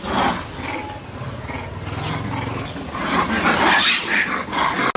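Long-tailed macaques giving several harsh cries.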